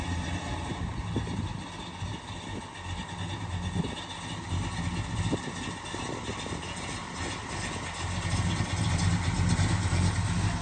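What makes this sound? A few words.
car engine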